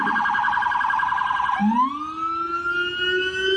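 NYPD police car siren sounding, first in a rapid pulsing tone, then switching about one and a half seconds in to a slow wail that rises in pitch until near the end.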